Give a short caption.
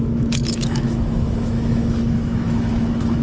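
Peterbilt 337 rollback tow truck's diesel engine running steadily at a raised idle.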